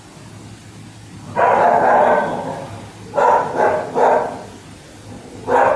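A dog barking: a burst of barking about one and a half seconds in, then two short barks in quick succession.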